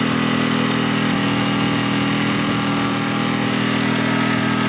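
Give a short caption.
Small gasoline engine running steadily at an even speed, fed on gasoline vapor through a hose and ball valve instead of its carburetor's liquid fuel.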